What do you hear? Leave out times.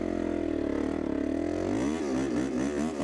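Dirt bike engine running loud, its pitch wavering up and down as it is revved.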